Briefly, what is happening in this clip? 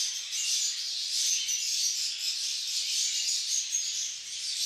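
Several emu chicks peeping: a continuous chorus of high, overlapping chirps.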